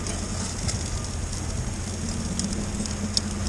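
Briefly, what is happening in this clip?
Rustling, crackling handling noise on the camera's microphone as it is set up.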